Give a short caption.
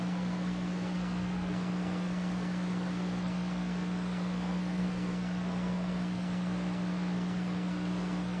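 Steady low electrical hum over constant hiss, with no change in pitch or level.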